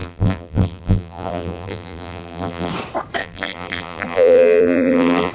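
Rustling and knocking from a camera being handled over plush toys and couch cushions. About four seconds in, a voice gives a drawn-out animal-like call lasting about a second and falling in pitch.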